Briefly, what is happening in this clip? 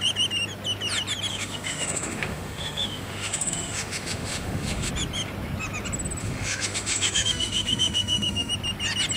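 Black-backed fairy-wren singing.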